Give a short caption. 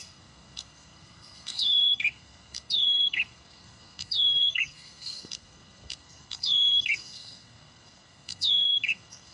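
Red-headed prenjak (cemplik) lure call.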